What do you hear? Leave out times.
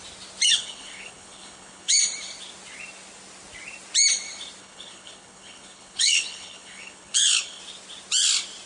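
Piapiac (black magpie) calling.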